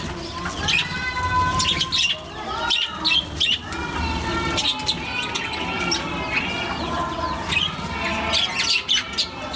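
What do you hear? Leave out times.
A flock of budgerigars chirping and warbling, many calls overlapping, with wings flapping now and then.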